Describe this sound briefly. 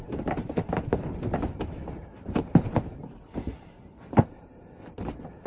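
Arms and hands knocking and slapping against the taped arms of a homemade Wing Chun training dummy: an irregular run of dull knocks and taps.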